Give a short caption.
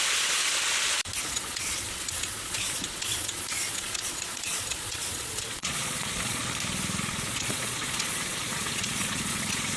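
Whole snakehead fish deep-frying in a wok of hot oil: a loud, dense sizzle.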